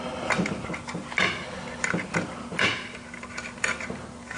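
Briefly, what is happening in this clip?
Light clicks and taps of a plastic thermostat trim plate and its wires being handled against the wall as the wires are pulled through the plate's centre hole.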